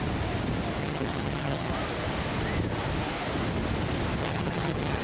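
Steady wind noise on the microphone over the continuous wash of sea surf.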